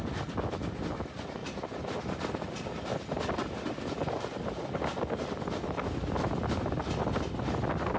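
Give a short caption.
Steam-hauled train's coaches rumbling and rattling along the track, heard through an open carriage window, with wind buffeting the microphone.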